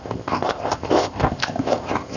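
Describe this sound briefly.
Close-miked biting and chewing of whole peeled raw lemons and limes, irregular wet crunches and crackles of the pulp and pith.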